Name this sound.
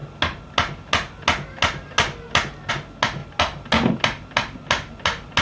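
knocking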